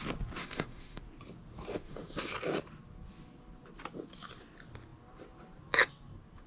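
Fig and walnut cake being eaten: scattered soft crunches and small clicks, with one sharper click about five and a half seconds in.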